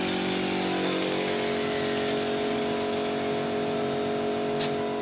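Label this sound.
power tool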